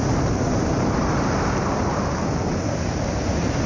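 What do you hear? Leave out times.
Loud, steady rush of freefall air over a helmet-mounted camera's microphone during wingsuit flight, swelling and easing at times.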